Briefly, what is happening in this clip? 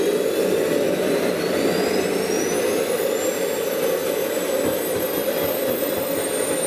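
Small RC model jet turbine starting up.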